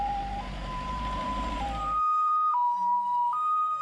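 Ambulance two-tone hi-lo siren, switching between a higher and a lower note about once a second. For the first two seconds it plays over a steady low rumble; then the rumble drops away and the siren continues alone at a slightly higher pitch.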